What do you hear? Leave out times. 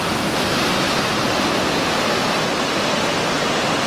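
Small surf washing onto a sandy beach: a steady rushing hiss that swells and eases.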